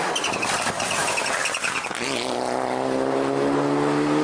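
Mitsubishi Lancer Evolution rally car passing close by: sharp crackles and pops over a rough engine note as it comes through the bend, then from about two seconds in a steady engine note climbing in pitch as it accelerates hard away.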